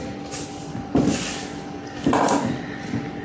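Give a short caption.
Hands handling a small taped-up UPS battery on a wooden table: irregular knocks, scrapes and rubs as the battery is shifted and its tape wrapping pressed down, over a steady faint hum.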